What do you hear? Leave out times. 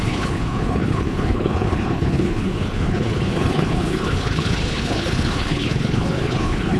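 Busy street traffic: motorcycle and car engines running in slow, crowded traffic, with people's voices around.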